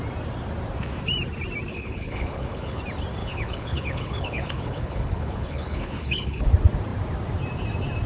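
Distant red-tailed hawks and crows calling: several harsh, raspy calls, each about a second long, spread out over low background rumble. A quick run of short chirps comes in the middle.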